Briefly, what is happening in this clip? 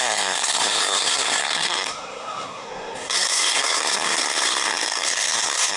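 Arc welding a half-inch bolt onto a clamp.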